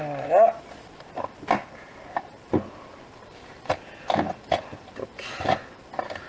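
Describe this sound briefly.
A plastic paper trimmer and sheets of cardstock being handled on a cutting mat: a run of sharp knocks and clicks as the trimmer is set down and the paper is moved, with soft paper rustling between them.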